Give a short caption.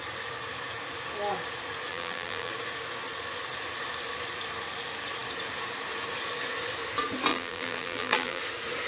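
Onion, tomato and green chillies sizzling in oil in a pressure cooker pot while being stirred with a ladle.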